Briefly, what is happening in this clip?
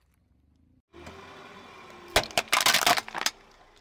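Car tyre rolling over and crushing objects in quick succession. First come plastic cups of water bursting with a splash and crackle.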